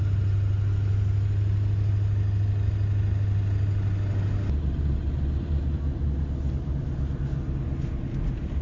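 Pickup truck with an old 7.3-litre diesel V8 driving, heard inside the cab as a steady low drone of engine and road noise. The drone shifts lower about four and a half seconds in.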